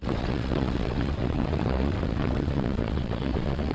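Heavy wind buffeting the microphone of a camera on a moving motorcycle, a loud steady rush that cuts off abruptly at the end.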